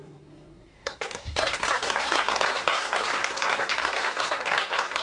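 The last chord of a nylon-string classical guitar rings and fades; about a second in, an audience breaks into applause.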